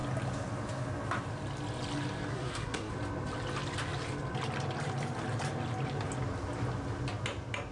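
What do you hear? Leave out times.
Street-food kitchen noise.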